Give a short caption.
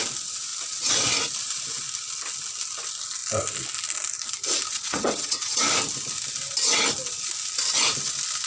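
Metal spatula scraping and tossing rice in an aluminium wok while stir-frying fried rice.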